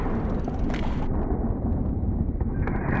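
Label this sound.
gunshot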